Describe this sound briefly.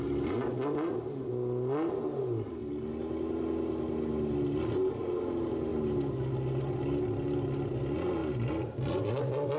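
A Ferrari 348's V8 is revved in repeated rising and falling blips as the car pulls away slowly.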